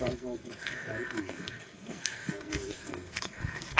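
Short bursts of low laughter and wordless voice sounds from people walking, with scattered footsteps and clicks of gear.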